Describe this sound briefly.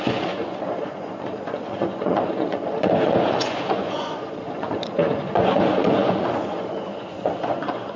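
Consumer fireworks going off all over a city: a continuous distant rumble of overlapping bangs and crackles, with sharper single bangs standing out.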